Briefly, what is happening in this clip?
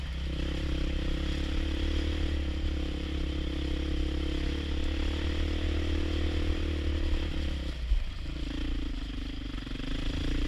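Off-road motorcycle engine running at a fairly steady throttle while riding a muddy trail.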